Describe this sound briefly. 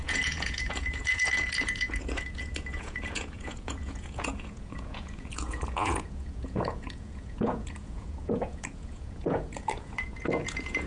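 Close-miked chewing of a fried chicken-breast burger: small crunchy bites, wet mouth sounds and swallowing. Later, a glass of iced cola is picked up and drunk from.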